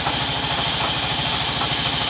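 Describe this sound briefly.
Band sawmill running steadily: the machine's drive drones evenly under a constant high whine.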